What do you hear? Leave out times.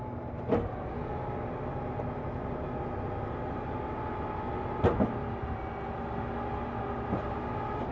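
Heavy-duty tow truck's engine idling steadily, with a level whine over the hum.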